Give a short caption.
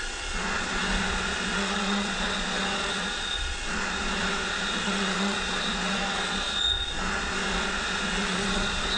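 High Feed 2 indexable-insert milling cutter pocketing SS2244 alloy steel at high feed, a steady cutting noise with a low hum and a high whine.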